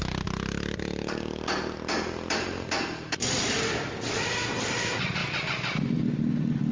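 Motorcycle engine running, with five sharp knocks about every half second around one and a half to three seconds in. About five and a half seconds in it changes to a louder, rougher engine note.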